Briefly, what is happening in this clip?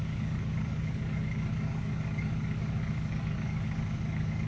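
Modified Toyota Hilux's 3.0 turbo-diesel engine idling steadily.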